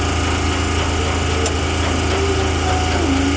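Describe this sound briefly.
Steady low drone of an idling engine, unchanging throughout, with a couple of faint clicks.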